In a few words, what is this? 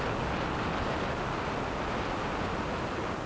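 rushing noise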